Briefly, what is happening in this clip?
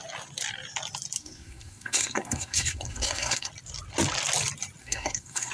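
Wet nylon fishing net being handled and drawn into a wooden outrigger boat: faint irregular rustles, drips and light knocks.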